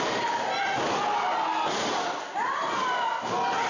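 Thuds on a wrestling ring's canvas mat, with spectators shouting over them and a loud rising yell about two and a half seconds in.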